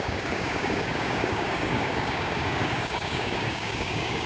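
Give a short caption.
Wind buffeting the microphone over the steady wash of small waves on open water.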